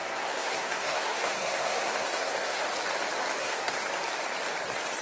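Theatre audience applauding, swelling over the first couple of seconds and slowly dying away toward the end.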